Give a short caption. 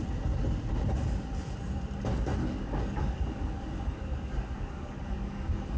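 Commuter train's wheels and running gear rumbling and clacking over rail joints as it slows into a station, heard from inside the car.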